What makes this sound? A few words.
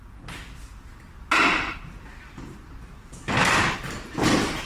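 paint sprayer cart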